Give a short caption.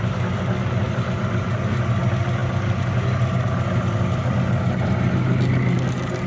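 Wells F-16-1 hydraulic band saw running, with the steady hum of its blade motor and drive.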